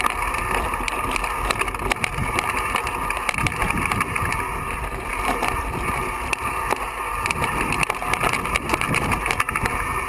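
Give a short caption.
Mountain bike rattling and clattering down a rocky trail: tyres crunching over loose stones, with many sharp knocks from the bike jolting over rocks.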